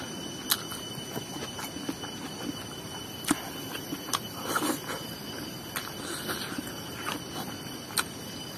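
Close-up eating sounds of a person chewing rice and meat eaten by hand: scattered sharp clicks and lip smacks, about one every second or two, with a few softer wet smacks near the middle. Faint steady high thin tones run behind them.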